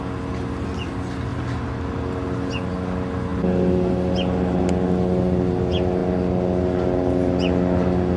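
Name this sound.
motor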